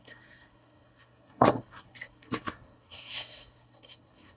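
Scissors snipping ribbon and the ribbon being handled: scattered light clicks, a sharper knock about one and a half seconds in, and a brief rustle about three seconds in.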